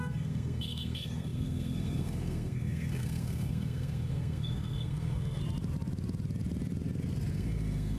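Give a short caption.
Motorcycle engines running at low speed in dense street traffic, a steady low rumble.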